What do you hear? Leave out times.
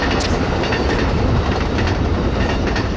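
Amtrak Pacific Surfliner passenger train, a locomotive hauling bilevel coaches, running across a trestle.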